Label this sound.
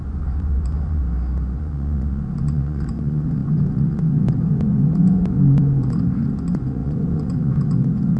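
computer mouse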